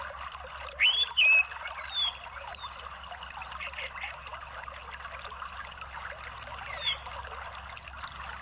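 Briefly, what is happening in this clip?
Orange-headed thrush giving clusters of short, high chirping calls.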